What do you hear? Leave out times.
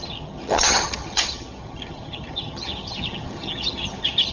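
Tee shot.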